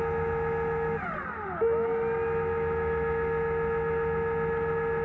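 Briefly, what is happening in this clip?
Underwater scooter (diver propulsion vehicle) electric motor whining as it runs underwater.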